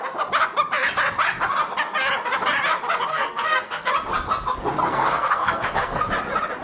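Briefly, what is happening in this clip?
A pen of live chickens clucking, many short calls overlapping without a break.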